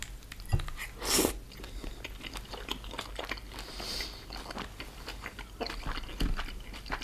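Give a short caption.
A person chewing a steamed dumpling close to the microphone, with scattered short mouth clicks.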